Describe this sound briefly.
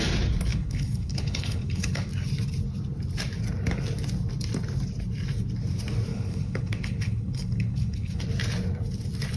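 Dried Comet cleanser slabs being crumbled and crushed by hand over a ceramic sink: a continuous run of gritty crunching and crackling.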